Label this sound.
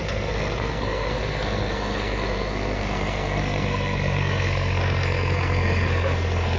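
tractor engine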